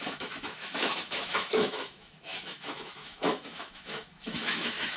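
Styrofoam packaging being handled: irregular scraping, rubbing and rustling of foam pieces, with one sharp knock about one and a half seconds in.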